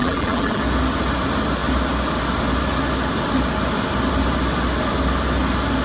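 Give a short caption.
Laser engraving machine running as it engraves cherry wood: a steady whirring noise, with a low hum that cuts in and out irregularly.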